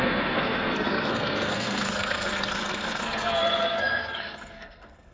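Car driving close past, a steady rush of engine and tyre noise that swells and then fades out about four seconds in.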